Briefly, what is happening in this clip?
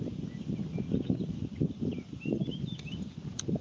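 Wind buffeting the phone's microphone in uneven gusts, over faint small-bird chirps.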